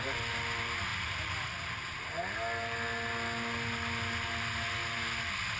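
A racing runabout jet ski's engine running hard over water spray and wind on an onboard mic. It eases off about a second in and revs back up with a rising whine a little after two seconds. It holds high revs, then backs off again near the end as the ski nears a turn buoy.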